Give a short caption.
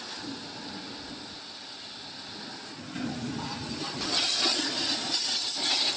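High-pressure water jet from a washer hose spraying and splashing against a tractor's metal bodywork and tyres. It makes a steady hiss that swells louder and brighter several times as the jet hits the metal up close.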